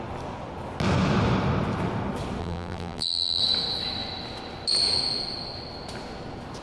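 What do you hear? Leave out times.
A basketball bouncing on a hard indoor court floor, each bounce echoing off the bare walls.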